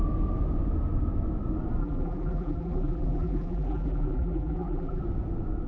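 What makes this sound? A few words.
drone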